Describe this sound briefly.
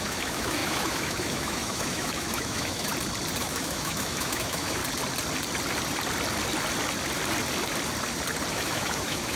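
Shallow river riffle rushing steadily.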